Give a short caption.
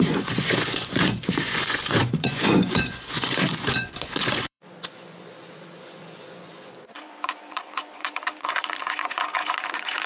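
Slime being handled: a knife cutting through crunchy bead slime with steady crackling.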